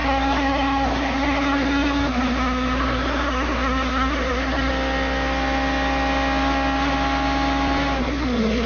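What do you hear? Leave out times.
BMW M3 GT race car's V8 engine under full throttle, heard onboard.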